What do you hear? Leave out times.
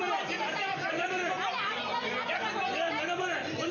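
Men's voices talking over one another in a crowded room: an argument in Kannada with several people speaking at once.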